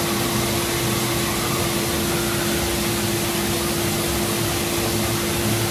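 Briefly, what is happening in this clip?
Steady machine hum with an even hiss and a constant drone, like a workshop extractor or ventilation fan running, with faint scraping of a hand sanding block on body filler on a car's wheel arch.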